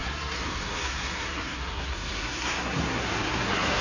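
Small waves breaking and washing up a sand beach, with wind buffeting the microphone. A louder wash swells in a little over halfway through.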